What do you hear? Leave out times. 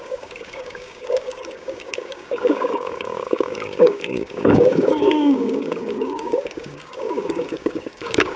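Muffled underwater sound of moving water and bubbles, picked up by a camera under the surface while snorkeling. A continuous low, wavering rush runs throughout, with scattered sharp clicks.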